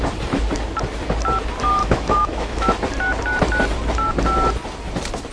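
Mobile phone keypad tones: about ten short two-note beeps as a number is keyed in, over the steady low rumble and faint clatter of a moving train carriage.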